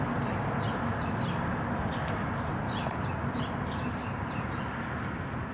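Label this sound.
bird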